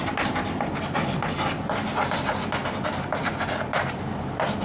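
Chalk writing on a chalkboard: irregular taps and short scratches as letters are written.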